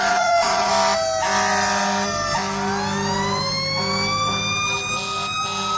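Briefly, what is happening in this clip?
Several fire engine sirens wailing at once, each rising and falling at its own pace so that they overlap.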